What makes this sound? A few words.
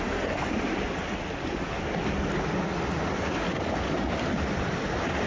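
ocean waves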